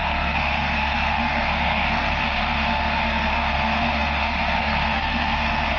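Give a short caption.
Light aircraft's piston engine and propeller running steadily in flight, a loud constant drone with no change in pitch.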